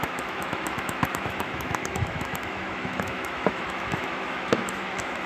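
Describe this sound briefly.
Fingernails tapping and scratching on a plastic DVD case.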